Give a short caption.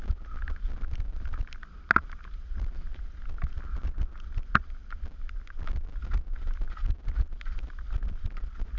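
Wind buffeting the microphone of a camera riding on a mountain bike descending a rocky trail, with frequent clicks and knocks as the bike rattles over rocks and ruts.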